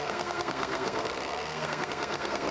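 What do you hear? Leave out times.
Yamaha Axis 90 scooter's small two-stroke engine being revved in a few quick blips.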